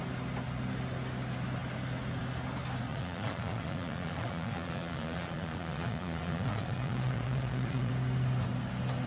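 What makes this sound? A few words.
leaf vacuum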